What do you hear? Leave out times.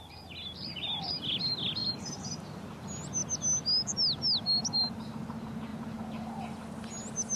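Songbirds singing: about four bursts of quick, high chirps and downward-sliding whistles with short gaps between them, the first burst the loudest.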